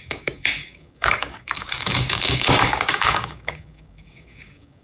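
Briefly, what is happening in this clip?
Plastic toy fruit and vegetables being cut apart with a plastic toy knife: the velcro joining the halves rips apart in several short bursts, between plastic pieces clacking together and the knife scraping on the plastic cutting board, with brief silent gaps in between.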